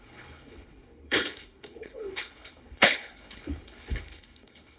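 Spring-powered BB guns, cocked by hand for each shot, firing: two sharp snaps just over a second in and about three seconds in, with several lighter clicks and knocks between and after.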